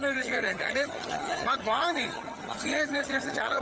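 Only speech: a man talking continuously, with chatter from other people around him.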